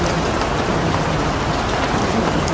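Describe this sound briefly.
Steady rain falling, an even hiss with scattered small drop ticks throughout.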